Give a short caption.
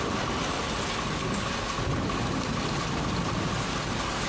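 Heavy rain falling in a thunderstorm, with low rumbles of thunder.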